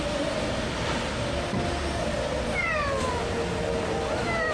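A cat meowing twice: a call that falls in pitch about three seconds in, and a shorter one that rises then falls near the end. A brief click comes just under two seconds in.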